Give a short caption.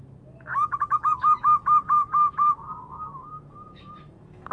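Zebra doves (perkutut) cooing.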